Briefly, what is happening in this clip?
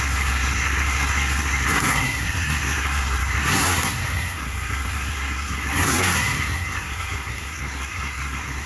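Indian FTR's 1200 cc V-twin idling through an Akrapovic slip-on exhaust, with quick blips of the throttle.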